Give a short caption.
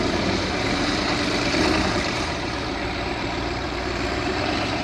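Diesel engine of an eight-wheeled trial truck working hard as it crawls up a steep dirt slope.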